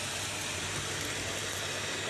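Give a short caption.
Numatic vacuum cleaner running, sucking dust and debris off carpet through a straight suction floor nozzle.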